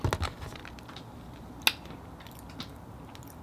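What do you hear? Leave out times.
Close-miked handling of lemon wedges.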